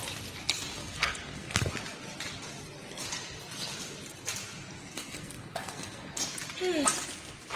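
Irregular footsteps and knocks over charred fire debris, faint, over a steady low hiss, with a brief voice sound near the end.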